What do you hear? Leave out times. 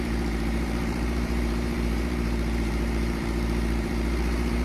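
Engine-driven deck wash pump running steadily.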